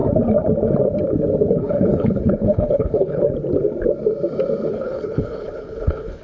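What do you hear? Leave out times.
Scuba divers' exhaled bubbles from their regulators rushing and crackling, heard underwater.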